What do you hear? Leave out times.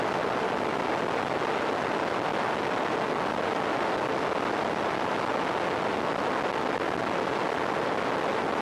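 Steady rushing hiss with a faint, unchanging hum, on the audio of an analogue FPV video feed from a model plane.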